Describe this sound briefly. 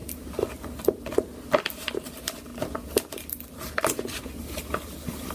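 Adhesive tape being peeled off cotton boxer briefs while a clear plastic packaging bag crinkles.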